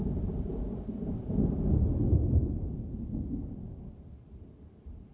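A clap of thunder rolling overhead: a low rumble that comes in suddenly, swells to its loudest about one and a half to two and a half seconds in, then dies away over the next few seconds.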